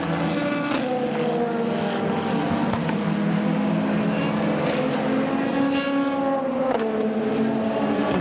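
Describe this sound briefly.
Endurance racing cars, Le Mans Hypercars and GT cars, passing through a corner one after another. Their engine notes overlap, falling as they slow and rising again as they accelerate away. The sound is loud and continuous.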